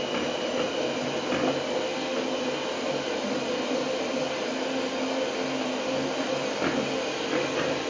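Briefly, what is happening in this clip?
Two-speed electric hand mixer running steadily at medium speed, its beaters whipping cream in a bowl.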